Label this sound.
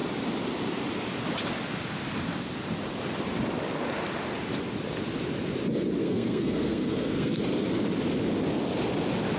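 ocean surf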